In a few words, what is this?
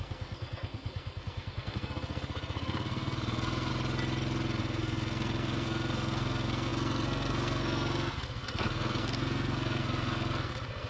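motorcycle engine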